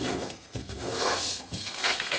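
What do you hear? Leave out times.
Large sheet of silver and gold kraft paper rustling and crinkling as it is folded and creased flat by hand, with a few short sharp crackles.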